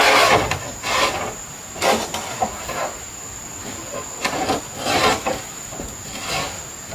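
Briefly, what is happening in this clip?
Hammering on a corrugated roof at the ridge. First come scattered knocks and a scrape as the sheeting is handled.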